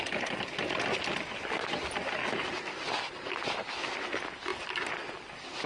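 Footsteps crunching on a stony dirt path: irregular crunches and clicks of loose stones and grit underfoot.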